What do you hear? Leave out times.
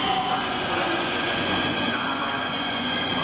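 Nuremberg U-Bahn train pulling into an underground station platform: a steady running rumble and rush with a high whine that falls slowly in pitch.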